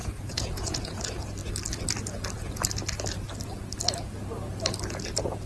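French bulldog gnawing on a chew bone: faint, irregular small clicks of teeth working the chew.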